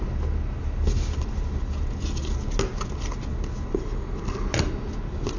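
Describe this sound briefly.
Hockey trading cards being handled and flipped through by hand: soft rustling and sliding of card against card, with about six sharp card clicks spread through.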